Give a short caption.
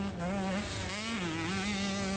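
Hill-climb racing motorcycle engine running at high revs under throttle, its pitch dipping and recovering several times.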